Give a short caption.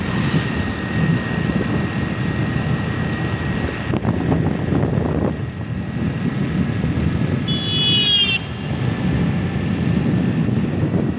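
A motorcycle riding steadily along a road, its engine and tyre noise under heavy wind rush on the microphone, with a thin steady whine.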